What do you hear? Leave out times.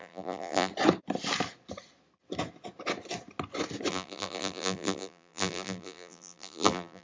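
Gift wrap and packaging being torn and rustled open by hand, in irregular scraping, crackling bursts.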